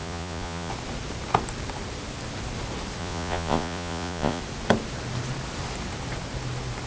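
Phillips 00 precision screwdriver backing out the small screws that hold the MacBook Air's hard drive: a handful of faint, sharp clicks and ticks of the metal bit on the screw heads.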